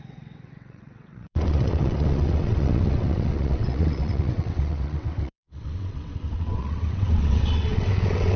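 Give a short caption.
Loud, dense rumble of an auto-rickshaw ride heard from inside the cabin, in two stretches that begin and end abruptly. It is framed by quieter outdoor road sound before and after.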